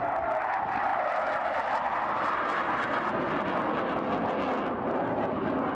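Douglas A-4 Skyhawk jet making a low fly-past, its turbojet a loud, steady roar. A whining tone in it drops in pitch in the first second as the jet goes by.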